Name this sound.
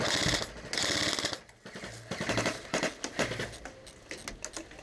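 airsoft gun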